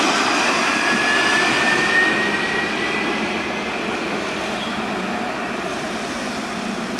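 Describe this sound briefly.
Alstom Citadis 402 tram running past and pulling away on its rails.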